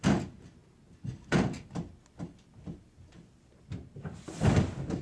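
A series of sharp knocks and thumps from a person moving about on a small wooden platform. The loudest, longest one comes near the end.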